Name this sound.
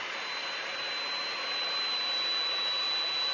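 power sander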